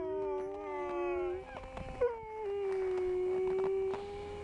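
Huskies howling: several long, overlapping howls that slide down in pitch and then hold steady, one drawn out for a couple of seconds near the end.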